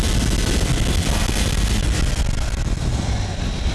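KTM RC 390's single-cylinder engine running as the motorcycle rides up close, a steady low rumble of quick firing pulses that eases slightly near the end.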